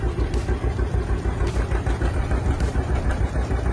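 A big farm tractor's engine idling with a steady, even low throb, with a faint tick about once a second.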